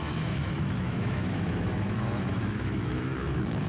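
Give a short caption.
Several motocross bikes racing, their engines revving up and falling back over and over in overlapping pitches.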